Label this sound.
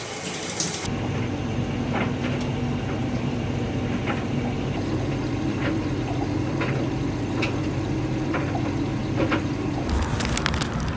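shower, clothes dryer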